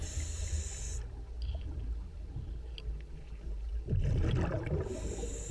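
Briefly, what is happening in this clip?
Scuba diver breathing through a regulator underwater.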